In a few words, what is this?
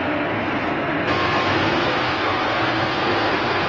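metro train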